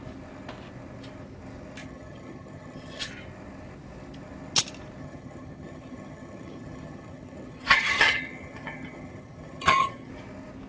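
Steel welding work being handled: a sharp metallic click about four and a half seconds in, then a ringing clatter of metal on metal and another single ringing clank near the end, over a steady low hum.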